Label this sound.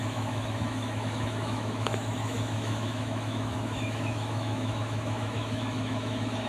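ship engine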